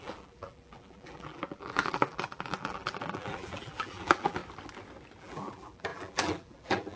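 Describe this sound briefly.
Scissors snipping and packaging crinkling as a doll's handbag accessory is cut free from the cardboard box insert.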